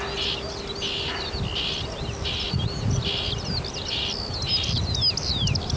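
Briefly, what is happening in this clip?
Small songbirds calling.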